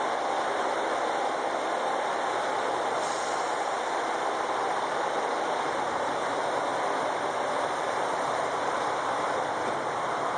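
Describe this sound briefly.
JR Shikoku 2000 series diesel railcars' engines running steadily as the cars move along the platform.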